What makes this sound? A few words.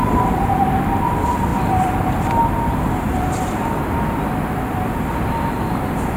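siren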